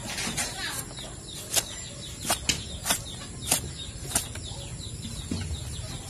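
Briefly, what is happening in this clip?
Large kitchen knife working into a goat carcass.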